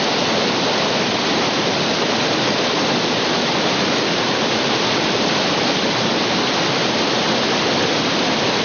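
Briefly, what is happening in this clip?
Whitewater rapids of a creek, a steady, even rushing of tumbling water with no single splash standing out.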